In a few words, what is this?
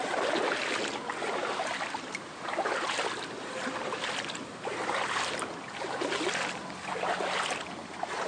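wading footsteps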